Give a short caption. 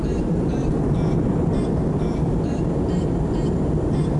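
Steady noise inside an airliner's cabin in flight, the even rush of its jet engines and airflow.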